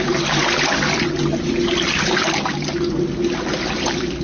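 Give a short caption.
A hand sloshing and swirling warmed liquid fat around a large stainless-steel mixer bowl, in irregular watery swishes and splashes, over a steady low hum.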